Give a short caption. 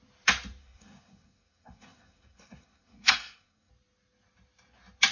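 Kitchen knife slicing through fresh carrots on a cutting board.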